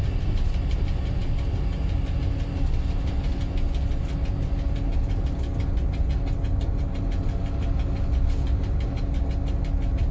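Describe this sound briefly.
M62 diesel locomotive's two-stroke V12 diesel engine running steadily, heard from inside the driver's cab, a deep drone with a held hum over it.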